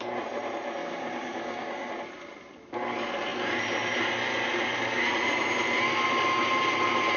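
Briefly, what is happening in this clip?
Electric stand mixer running with a dough hook, kneading flour and water into bread dough.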